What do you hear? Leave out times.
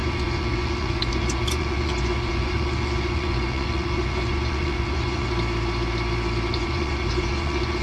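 A steady low hum fills the room.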